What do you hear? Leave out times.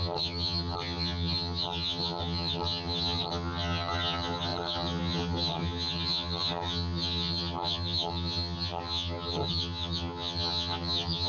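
Newly hatched Kacha Bim chicks peeping continuously.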